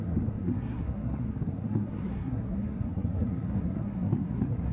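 Finger percussion of the abdomen: a run of soft, low taps as the middle finger strikes a finger laid on the belly, sounding out for tympany and dullness. The taps sit over a steady low rumble, which cuts off suddenly at the end.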